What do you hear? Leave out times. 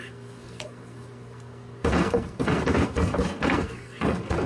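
A cup of thickening Durabond setting-type joint compound knocked and shaken upside down against a wooden board to get the stiffening compound out.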